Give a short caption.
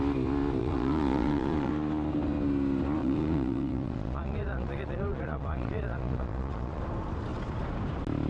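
Dirt bike engine running while riding, its pitch rising and falling repeatedly with the throttle.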